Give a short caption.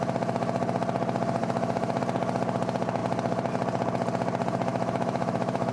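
Motorboat engine running steadily at constant speed, a loud even drone with a rapid firing beat, heard from aboard the boat.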